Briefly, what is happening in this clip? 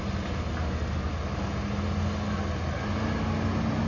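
Komatsu PC150-5 hydraulic excavator's diesel engine running steadily under working load.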